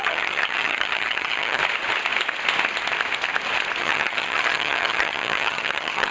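Audience applauding steadily, a dense sustained clapping from many people in a banquet hall.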